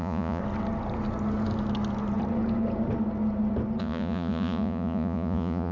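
Mercury outboard motor idling steadily under a boat, a constant hum. A few short clicks come about halfway through.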